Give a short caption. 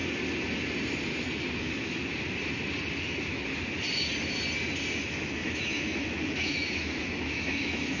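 Freight cars of a long Union Pacific manifest train rolling past at a steady speed.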